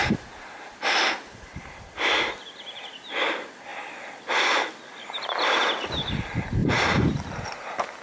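A hiker breathing hard into the camera microphone, a loud breath about every second. There is a low rumble about five and a half to six and a half seconds in.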